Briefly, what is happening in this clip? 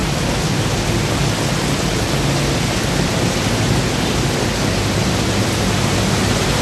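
Heavy rain falling steadily on a wide street, with a low rumble underneath.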